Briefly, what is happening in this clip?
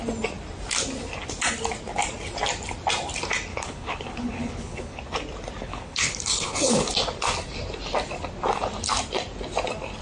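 Close-miked eating sounds: a man chewing and slurping black-bean sauce noodles (jajangmyeon).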